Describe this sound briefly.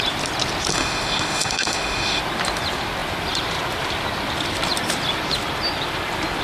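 Dry wood splinters and bark clicking and snapping as they are broken and stacked into kindling, over a faint steady hiss. Scattered small clicks run throughout.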